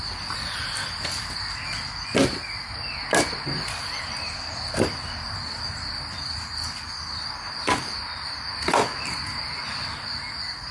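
Split firewood knocking as pieces are set onto a woodpile: six sharp wooden knocks spread irregularly, the loudest about two and a half seconds in and near the end. A steady high chirring of insects runs underneath.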